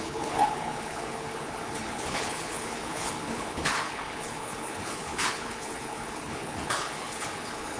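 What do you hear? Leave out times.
Steel wire straightening and cutting machine running: a steady whir as wire feeds through.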